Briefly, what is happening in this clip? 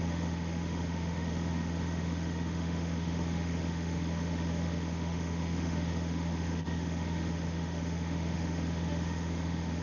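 Cabin noise of a light aircraft in level flight: a steady, deep engine drone under an even rush of airflow, unchanging throughout.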